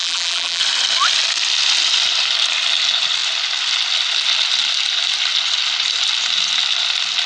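Porcini mushrooms frying in a large cast-iron kazan over a wood fire: a steady sizzle.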